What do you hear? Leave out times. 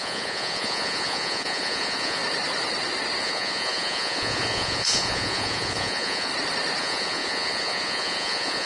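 Crickets chirping steadily in a night-time chorus.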